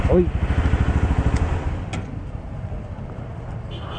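A motorcycle engine idling with an even low putter, easing a little quieter after about two seconds.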